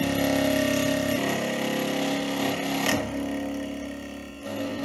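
Milling machine spindle running as a 3 mm endmill roughs into a metal block. It is a steady machining sound with constant tones. A single sharp tick comes a little past halfway, and the cut eases off near the end.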